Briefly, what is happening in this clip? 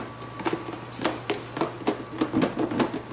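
Seasoned lamb chops knocking and sliding inside a lidded plastic food-storage container as it is shaken to coat them in seasoning.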